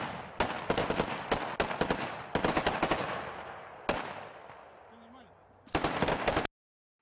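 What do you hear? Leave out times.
Repeated bursts of automatic gunfire from Kalashnikov rifles and a tripod-mounted PKM machine gun. Short bursts come with gaps, and each dies away in a fading echo.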